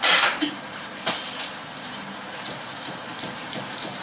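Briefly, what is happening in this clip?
Akai GX-625 reel-to-reel tape deck fast-winding its tape, a steady whirring hiss from the spinning reels and transport.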